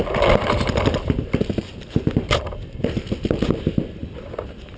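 Irregular knocks and thumps from a paintball player on the move over dry grass, with footsteps and gear jostling the marker-mounted camera; the sharpest knocks come at the very start and again a few seconds in.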